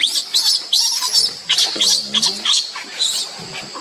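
Baby macaque crying: a rapid run of short, shrill squeals, some rising in pitch, that stops about three and a half seconds in, over a steady high-pitched hum.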